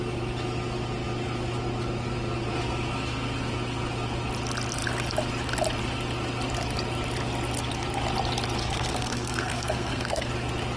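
Small electric water pump running with a steady motor hum while water pours. From about four and a half seconds in, splashes and drips join it. It starts and stops abruptly.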